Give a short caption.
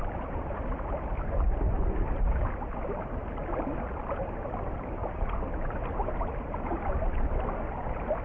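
A river of running water flows steadily, rushing and babbling over its bed.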